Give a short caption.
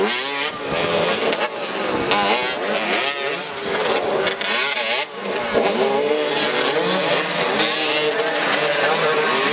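Several motoball motorcycle engines revving and accelerating on a dirt track, their pitch rising and falling again and again as the riders chase the ball.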